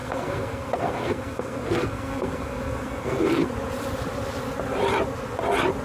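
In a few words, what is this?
bees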